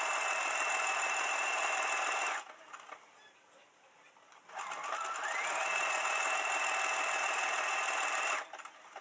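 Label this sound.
sewing machine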